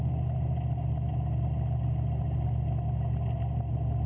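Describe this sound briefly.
WISSOTA Street Stock race car's V8 engine heard loud from inside the cockpit, running at low revs.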